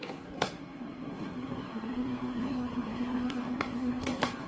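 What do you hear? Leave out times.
Homemade screw-cone log splitter running, driven through a truck rear-axle differential.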